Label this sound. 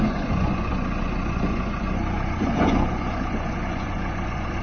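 backhoe loader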